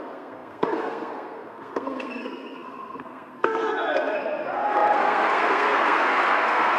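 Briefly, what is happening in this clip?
Tennis rally on an indoor hard court.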